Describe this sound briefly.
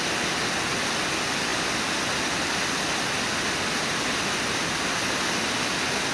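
Steady rush of Brooks Falls, river water pouring over the falls.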